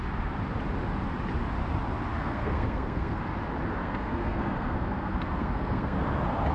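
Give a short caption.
Steady road-traffic noise from cars on the multi-lane road beside the path, swelling now and then as vehicles pass.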